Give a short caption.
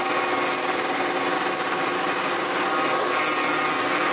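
Bridgeport milling machine running a 60-degree dovetail cutter through an aluminum block: the spindle's steady hum.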